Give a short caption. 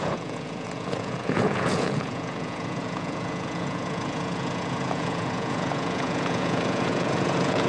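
Mercedes-Benz GLC SUV engine running at low speed as it creeps down a gravel off-road slope, growing steadily louder as it comes closer.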